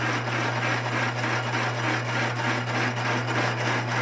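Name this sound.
lathe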